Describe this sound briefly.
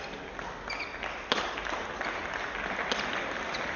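Badminton match in a large hall: voices echoing around the court, with sharp scattered knocks from racket strikes on the shuttlecock and shoes on the court.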